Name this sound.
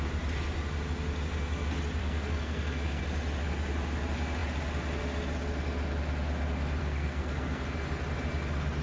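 construction machinery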